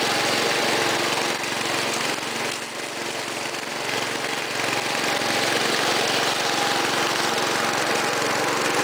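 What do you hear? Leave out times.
Cub Cadet 127 garden tractor's single-cylinder Kohler engine running steadily while it drives a 48-inch mower deck through grass. The sound eases off and comes back a couple of times as the tractor moves about.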